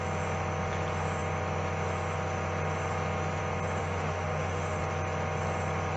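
Steady electrical hum and buzz with a faint hiss, unchanging throughout, with no speech.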